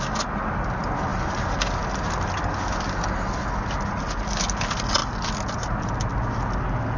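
Eating a foil-wrapped burrito with tortilla chips inside a car: scattered short crunches and crinkles of chips and foil over a steady low cabin hum.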